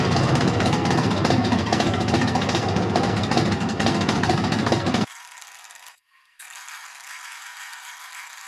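Harley-Davidson Evolution V-twin engine running just after starting, loud with a fast rattle, cutting off abruptly about five seconds in. A faint, thin steady noise follows.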